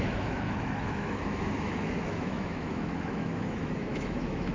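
Steady street traffic: cars and motorbikes running along a city road.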